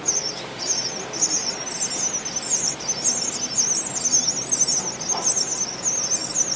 the starling brings food to his children
birds, noise, nature, recorder